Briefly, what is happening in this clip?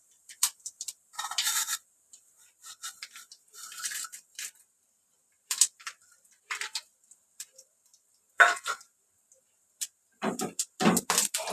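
Steel kitchenware being handled at a gas stove: scattered clinks, taps and scrapes as a steel plate tips spices into hot oil in a steel kadai, over a faint steady hiss.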